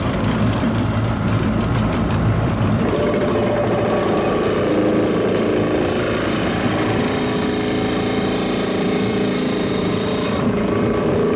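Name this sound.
pile driver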